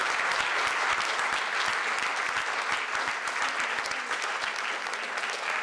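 Audience applauding: dense hand-clapping that slowly thins out toward the end.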